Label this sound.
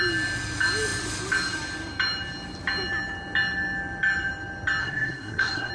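train bell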